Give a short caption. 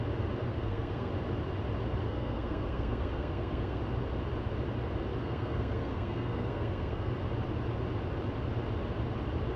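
Steady cabin noise of a car driving on a snow-covered road, with the heater fan blowing on high for defrost.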